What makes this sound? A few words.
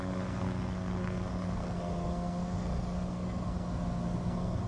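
motorboat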